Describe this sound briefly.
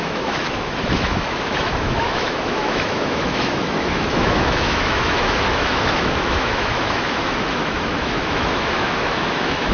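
Ocean surf breaking and washing on a sandy beach, a steady rush that swells now and then, with wind rumbling on the microphone.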